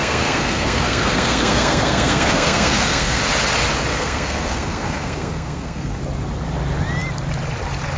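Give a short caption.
Surf breaking and washing up a sandy beach, with wind on the microphone.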